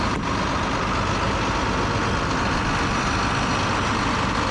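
Truck engine idling steadily, with a single sharp click about half a second in.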